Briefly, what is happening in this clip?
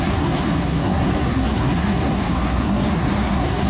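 JCB 3DX backhoe loader's diesel engine running steadily under load while the backhoe bucket digs soil.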